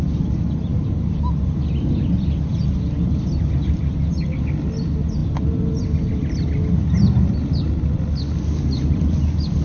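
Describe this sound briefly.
Outdoor ambience dominated by a steady low rumble of wind on the microphone.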